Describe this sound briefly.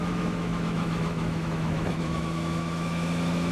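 Jaguar Broadspeed XJ12C's 5.3-litre V12 racing engine, heard on board at race speed. Its note climbs steadily under power and drops at shifts and braking several times.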